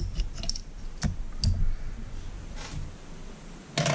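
Light metallic clicks and ticks of a small pick working at a piston on the crankshaft of a Mercury Thunderbolt 500 outboard, with a louder clatter of tools on the bench about four seconds in.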